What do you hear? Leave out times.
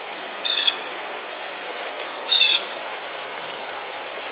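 A bird calling outdoors.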